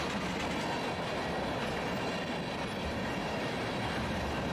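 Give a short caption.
Freight train of empty ethanol tank cars rolling past at speed, with the steady clatter of steel wheels on the rails and a faint squeal of wheels.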